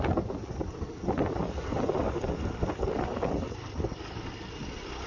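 Wind rushing over the microphone on a moving motorcycle, with the low rumble of the bike riding over a rough road and a few knocks, easing off slightly near the end.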